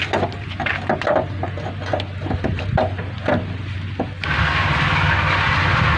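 Sharp metal clicks and knocks as a new alternator is handled and pushed into place against its mounting bracket on the engine. A bit over halfway in, a steady low mechanical noise starts abruptly and runs on.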